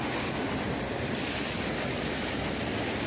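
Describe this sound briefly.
Sea waves washing against shore rocks, with wind buffeting the microphone.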